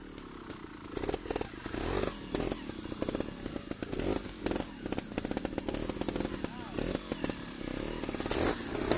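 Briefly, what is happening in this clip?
Trials motorcycle engine running at low speed, its pitch rising and falling again and again with short throttle blips, with occasional knocks as the bike works over rocks.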